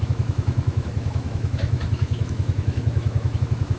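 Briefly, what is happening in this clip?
A small engine or motor running steadily at idle, a fast, even low pulse, with a few faint clicks over it.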